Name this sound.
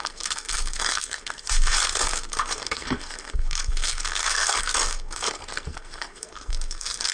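foil wrapper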